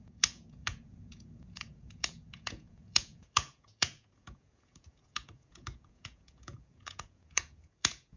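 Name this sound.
clicks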